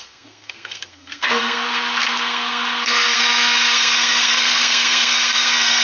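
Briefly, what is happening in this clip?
Metal lathe running while single-point cutting an external thread: a steady machine whine with a hum.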